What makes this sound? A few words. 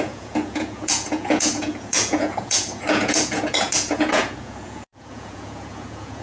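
pan clatter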